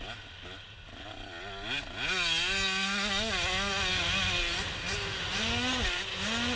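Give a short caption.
A 2017 Husqvarna TC125's 125cc single-cylinder two-stroke engine, heard from on the bike.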